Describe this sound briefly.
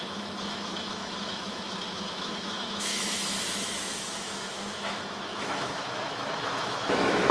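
Steady rumble of a Kiha diesel railcar, heard from inside the passenger cabin.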